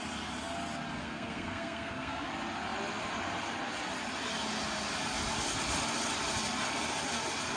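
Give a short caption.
Caterpillar hydraulic excavator running steadily as it digs, its pitch rising and falling as the load changes.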